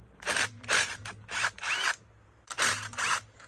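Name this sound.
power drill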